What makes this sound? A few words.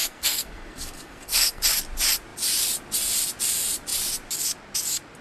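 spray paint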